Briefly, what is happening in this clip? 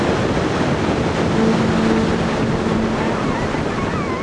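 Ocean surf washing and breaking, with wind on the microphone.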